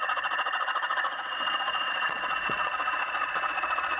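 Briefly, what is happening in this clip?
Class 20 diesel engine sound (English Electric 8SVT) played by a Bachmann model locomotive's sound decoder through its small twin speaker: a steady, rapid engine throb with a rattle, with almost no bass.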